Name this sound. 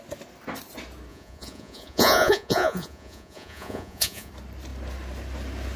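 cough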